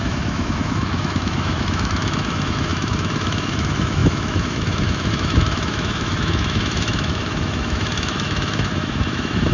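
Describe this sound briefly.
Single-cylinder diesel engine of a Kubota RT140 walking tractor chugging steadily under load as it drags a loaded rice trailer through mud, with a fast, even thumping beat.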